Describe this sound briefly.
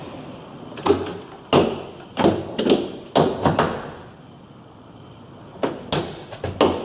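Sharp plastic clicks and knocks of a multifunction tester's probes being pressed into and taken off socket outlets one after another, testing line-to-neutral continuity at each socket of a ring final circuit.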